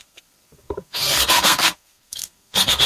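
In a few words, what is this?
cordless drill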